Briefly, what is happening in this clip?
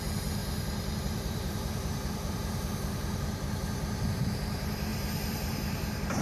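A train of empty freight wagons rolling steadily past at close range: the continuous rumble of the wagons' wheels running over the rails.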